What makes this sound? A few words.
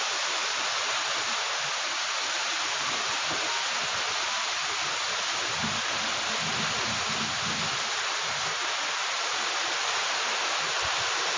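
rain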